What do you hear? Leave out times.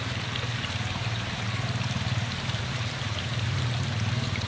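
A dense swarm of magur catfish fry churning the water surface as they feed, a steady fine splashing made of countless tiny splashes.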